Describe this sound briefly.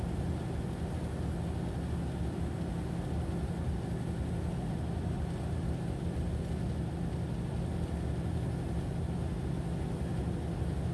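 Steady low road and engine drone heard inside a car's cabin while cruising at highway speed.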